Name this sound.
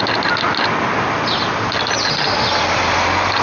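bird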